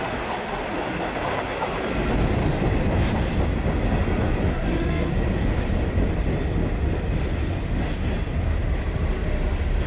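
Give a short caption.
R46 subway train pulling into an underground station and running along the platform.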